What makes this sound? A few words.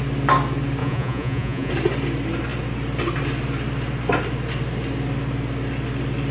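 hand tools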